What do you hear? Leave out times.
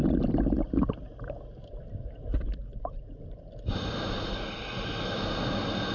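Scuba diver breathing through a regulator underwater.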